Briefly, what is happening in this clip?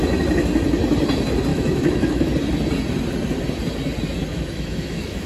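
Union Pacific freight train's cars rolling past, the wheels running on the rails.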